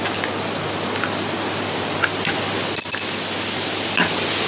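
A few light clicks and taps of small hard objects being handled, with a quick cluster of them about three seconds in. No drill is running.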